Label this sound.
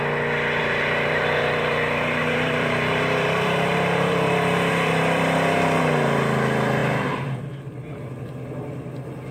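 car engine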